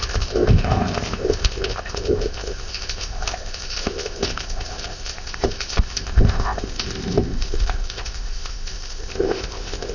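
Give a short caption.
Underwater sound of water moving.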